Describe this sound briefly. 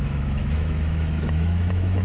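Polaris Ranger side-by-side's engine running steadily under load on a rough trail.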